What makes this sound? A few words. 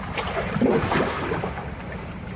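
sea water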